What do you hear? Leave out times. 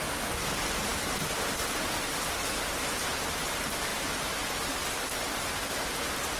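Steady heavy rainfall, a dense even hiss of rain falling on pavement.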